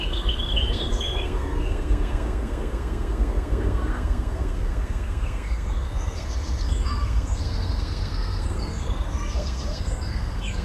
kids are playing behind the bushes, a squeaking tree, young birds in a nest. the sources of these sounds are invisible to me.
(SD702, DPA4060)